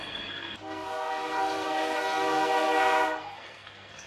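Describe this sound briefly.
Toy train horn sounds.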